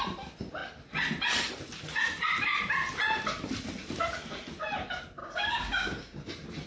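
Beagle puppies yipping and barking in play: a quick run of short, high yaps, thickest about two to three seconds in.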